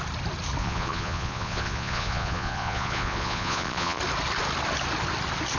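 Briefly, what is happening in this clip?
Steady outdoor rushing noise with a low, fluttering rumble underneath and a few faint clicks.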